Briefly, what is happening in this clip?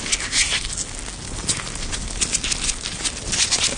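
White rubber gloves rubbed and flexed close to the microphone.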